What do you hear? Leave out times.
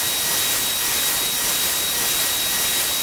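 CNC milling machine finishing a spiral pocket with an end mill: a loud steady hiss from the air-blast nozzle over the cut, with a steady high whine.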